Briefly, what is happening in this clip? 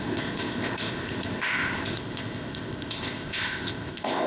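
Performers moving on a hard floor.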